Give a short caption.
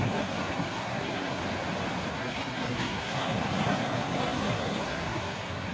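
Small waves washing onto a sandy shore, the surf noise rising and falling as each wave comes in.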